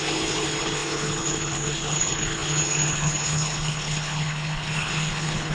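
Steady whine of a small RC P-51 model plane's electric motor and propeller in flight, its pitch drifting a little up and down.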